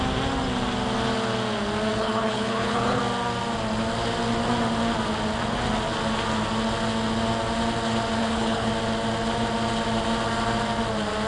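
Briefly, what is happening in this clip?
Drone's electric motors and propellers whining steadily in flight.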